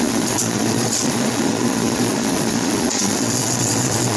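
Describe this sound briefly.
Rim-clamp tire changer humming in short runs as a stiff 14-ply tire is worked onto the rim, with repeated metal clanks and knocks.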